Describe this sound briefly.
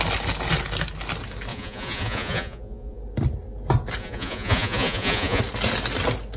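Cauliflower florets and Brussels sprouts tumbling into a metal cooking pot in several rattling bursts, with a few sharp knocks and a plastic vegetable bag crinkling.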